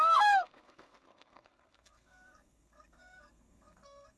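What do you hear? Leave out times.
Canada geese honking.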